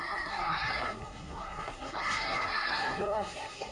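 A person's voice giving two long, drawn-out calls with a wavering pitch, each about a second long, with other voices around.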